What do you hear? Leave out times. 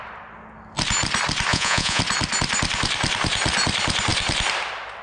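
Semi-automatic .22 rifle firing.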